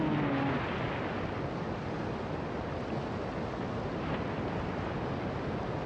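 Steady rush of white-water river rapids.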